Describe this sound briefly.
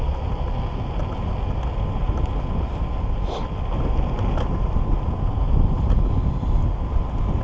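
A 48 V Speedway Mini 4 electric scooter's hub motor whines at speed.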